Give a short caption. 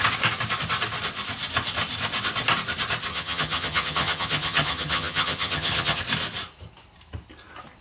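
Bristle clothes brush scrubbing dust off a graphics card's plastic twin-fan assembly.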